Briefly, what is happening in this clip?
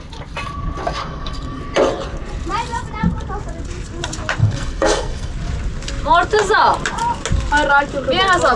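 Scattered voices and short murmurs of a family eating together, with occasional sharp clicks and clinks of plates, bowls and spoons.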